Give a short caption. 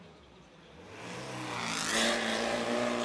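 Open-wheel single-seater race car engine passing close by at speed.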